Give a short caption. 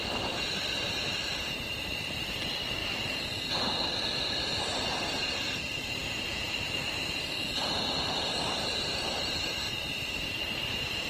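Steady F-16 cockpit noise: engine and air rush with a constant high whine. Over it.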